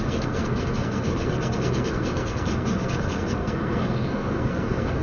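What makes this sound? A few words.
charcoal drawing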